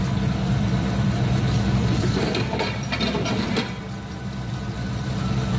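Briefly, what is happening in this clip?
Steady low hum of a running motor or fan.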